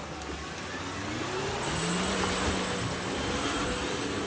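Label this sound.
car engine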